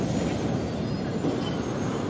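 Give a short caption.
Rough sea with waves breaking and churning into foam, a continuous low rushing noise.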